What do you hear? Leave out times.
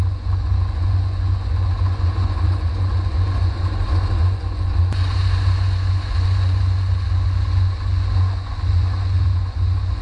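Flight Design CT2K ultralight running fast along the runway, heard from a camera mounted outside under the wing: a steady, loud low rumble of wind on the microphone together with the engine and propeller drone.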